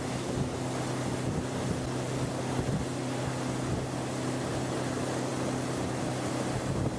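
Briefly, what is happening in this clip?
A 7-metre half-cabin powerboat's engine running steadily under way, a constant low hum, with water rushing past the hull and wind on the microphone.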